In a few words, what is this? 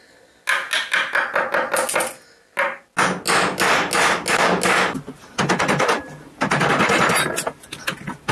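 hand tools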